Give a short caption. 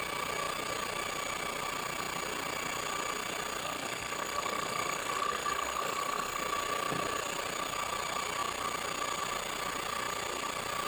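Car alternator converted to a 36-volt brushless motor, driven by an e-bike BLDC controller and running steadily at constant speed, with a steady whine over its running noise.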